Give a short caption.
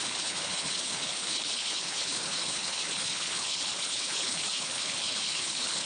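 Heavy downpour of rain mixed with hail beating on paving, grass and a wooden deck: a dense, steady hiss flecked with fine ticks of single impacts.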